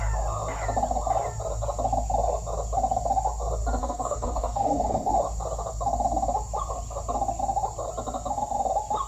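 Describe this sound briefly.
White-breasted waterhens (ruak-ruak) calling.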